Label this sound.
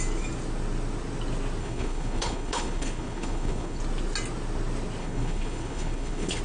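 cutlery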